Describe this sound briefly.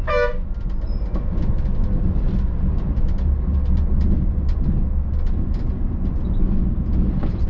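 Volvo B11R coach's diesel engine running with a steady low rumble, with frequent rattles and knocks as the bus drives over a rough, broken road.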